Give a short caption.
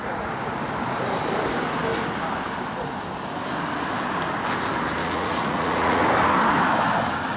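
Road traffic noise: cars running and passing on a busy street.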